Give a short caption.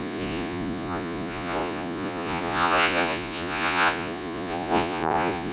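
Paper and a small cardboard box being handled: rustling.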